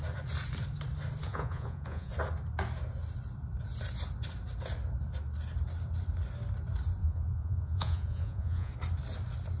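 Pages of a large art book being turned by hand: paper rustling and sliding, with a sharp page click about eight seconds in. A steady low hum runs underneath.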